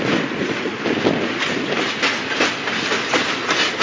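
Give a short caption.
Freight cars rolling past close by: container flatcars, a covered hopper and tank cars. Their steel wheels make a steady rumble, with repeated sharp clicks as the trucks pass over the rail joints.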